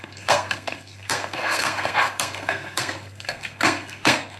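Hand masher pounding boiled potatoes with milk and butter in a metal pot: wet squelching mash with irregular knocks of the masher against the pot, the two loudest near the end.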